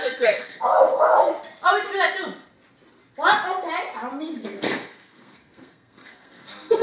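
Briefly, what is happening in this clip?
Metal spoons clinking and scraping in bowls of dry cereal being eaten fast, with muffled voices, hums and laughter through full mouths.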